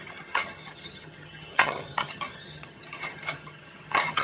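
Chopsticks and a spoon clinking against bowls while eating noodle soup: several separate sharp clinks, the loudest about two seconds in and two more close together near the end.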